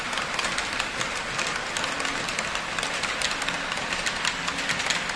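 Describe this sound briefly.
Model railway freight wagons rolling past on the track.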